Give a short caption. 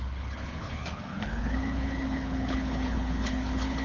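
2005 diesel automated side-loader garbage truck with an Amrep body at work.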